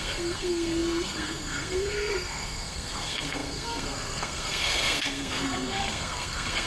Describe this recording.
kids playing near Tsingy de Bemaraha Strict Nature Reserve